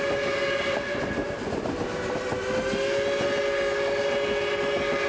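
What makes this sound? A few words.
steam whistle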